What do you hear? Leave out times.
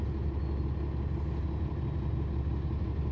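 Cummins ISL9 inline-six diesel of a 2012 NABI 40-SFW transit bus running steadily, heard from on board the bus. It is a low, even rumble that does not change in pitch or level.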